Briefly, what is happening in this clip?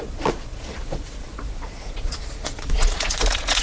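Soft handling clicks and rustles.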